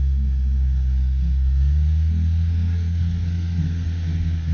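Land Rover Discovery TD5's five-cylinder turbodiesel engine running under load at steady revs as the truck climbs a steep ramp. Its pitch steps up slightly about two seconds in.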